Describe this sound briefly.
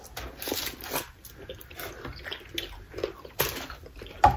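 People eating fried chicken wings: chewing and mouth smacks with scattered crisp bites and small clicks.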